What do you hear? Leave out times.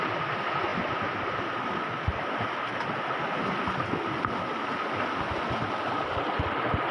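Shallow stream rushing and splashing over rocks, a steady wash of water noise.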